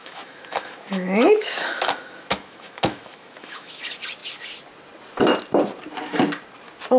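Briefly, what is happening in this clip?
Paper and card being handled on a tabletop: soft rustles and rubbing as sheets are pressed flat, folded and slid about, with a few light taps.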